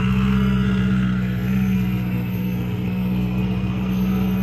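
Ferrari 488 Pista's twin-turbo V8 through a Novitec exhaust, running steadily at low revs with no rise in pitch as the car rolls slowly away.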